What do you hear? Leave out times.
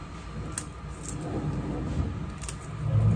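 Garlic cloves being peeled by hand over a small metal bowl: scattered light clicks and papery rustles at irregular intervals.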